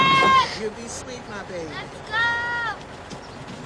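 Film soundtrack with two long, high-pitched held calls from a voice, one at the start and one about two and a half seconds in, and quieter talk between them.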